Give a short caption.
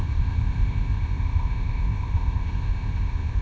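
Piper PA-18 Super Cub seaplane's piston engine and propeller running steadily, heard from inside the cockpit as a loud, unbroken drone, while the plane descends on approach to land on the water.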